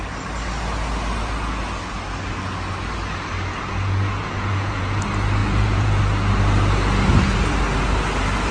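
Low steady rumble of a motor vehicle engine, strongest from about halfway through, over wind noise on the microphone.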